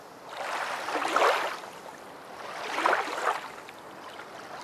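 Rushing water like waves washing in, swelling and fading twice, loudest about one and a half seconds in and again about three seconds in.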